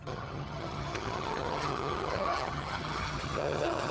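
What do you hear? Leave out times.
Electric RC speedboat running across the water, its motor whine rising and falling in pitch with the throttle.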